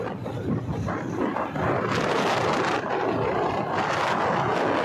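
Wind and road noise rushing past on a moving motorbike, swelling louder about two seconds in and again near the end.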